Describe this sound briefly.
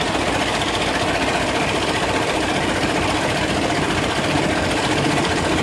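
Brother multi-needle embroidery machine stitching a logo into fabric held in a hoop: the sewing head runs with a steady, fast stitching chatter.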